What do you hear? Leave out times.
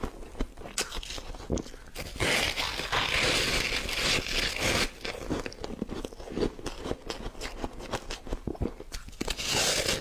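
Close-up chewing of frozen foam ice: a steady run of sharp, crackling crunches. There are three spells of louder, denser crunching.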